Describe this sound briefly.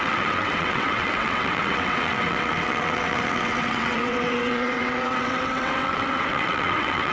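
Car driving at highway speed heard at an open side window: steady heavy wind and road noise, with engine tones that slowly rise in pitch at times as the car accelerates.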